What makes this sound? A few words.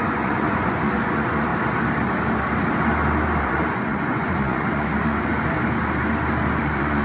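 turboprop engine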